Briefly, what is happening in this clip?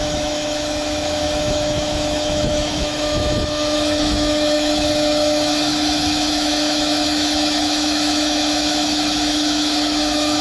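Jai Modula heavy-duty CNC router's spindle running with a steady high whine while its bit carves a spiral twist into a wooden column turning on the rotary axis, with the hiss of wood being cut.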